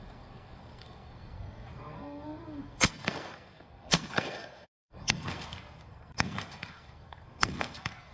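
Five shotgun shots, sharp blasts spaced about a second apart.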